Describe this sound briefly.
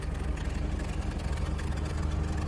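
The propane engine of a 2006 Daewoo GC25S-2 forklift idling steadily.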